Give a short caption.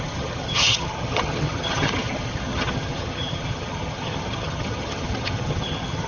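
Steady high-pitched insect drone in the forest.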